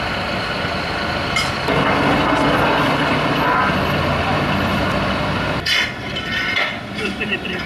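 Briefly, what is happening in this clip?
Heavy-haulage work site: steady machinery running, with workers' voices.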